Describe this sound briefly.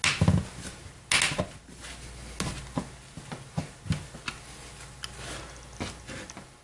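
A cloth rubbing oil finish onto a cherry board in quick repeated strokes.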